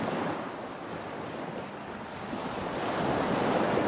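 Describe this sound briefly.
Small ocean waves breaking and washing up the shore.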